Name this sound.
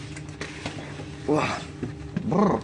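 man's groan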